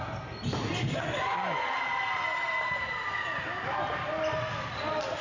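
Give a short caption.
Basketball dribbled and bouncing on a hardwood gym floor during live play, with players' and onlookers' indistinct shouts and calls, echoing in a large gymnasium.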